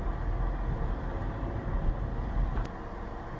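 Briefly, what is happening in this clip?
Car driving slowly, heard from inside the cabin.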